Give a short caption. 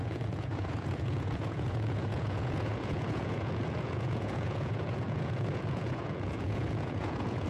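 Fireworks finale.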